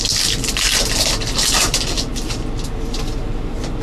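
A foil trading-card pack wrapper crinkling and tearing as it is opened, in a few sharp rustles during the first two seconds, then only light handling.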